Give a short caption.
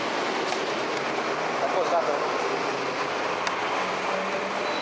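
Steady street traffic noise from passing vehicles, with scattered voices over it.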